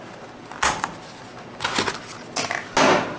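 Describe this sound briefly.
Large kitchen knife cutting through a block of butter and knocking against the cutting board: about six sharp knocks at irregular intervals with smaller clicks between.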